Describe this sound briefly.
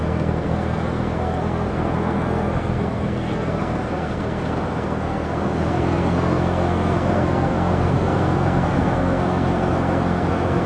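A vehicle's engine running steadily while driving, with road and air noise.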